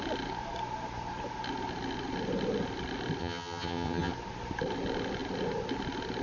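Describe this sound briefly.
Muffled underwater sound picked up through a sealed camera diving housing: a steady hum with a low, rumbling wash of water noise, and a few sharp clicks and knocks.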